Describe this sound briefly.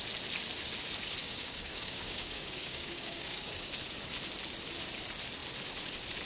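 Heavy rain pouring steadily onto a wet asphalt road and grassy roadside: an even, dense hiss with no let-up.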